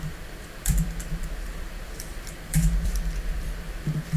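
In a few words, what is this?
computer keyboard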